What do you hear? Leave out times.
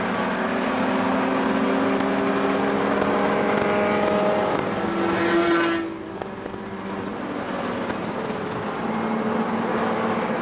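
BMW E36's inline-six engine heard from inside the cabin under race driving, revs climbing and falling with throttle and gear changes.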